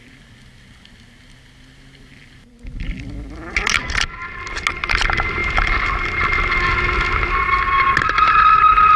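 Muffled underwater sound through a GoPro's waterproof housing hanging on a weighted fishing line. Quiet at first, then a sudden rise about two and a half seconds in: several sharp knocks on the housing, and a steady high whine that grows louder and rises slightly in pitch.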